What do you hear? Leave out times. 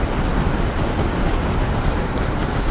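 Motorcycle engine running while riding along, under loud rushing wind noise on the bike-mounted microphone. The engine pitch rises several times as the bike accelerates.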